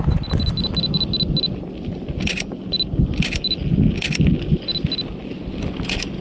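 DSLR camera shooting: short high beeps as the autofocus locks, a quick run of about eight in the first second and a half and then scattered single and double beeps, with sharp shutter clicks between them.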